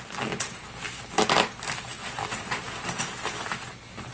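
A laptop backpack's front compartment being opened and its contents handled: a few short rustles and scrapes of fabric and items.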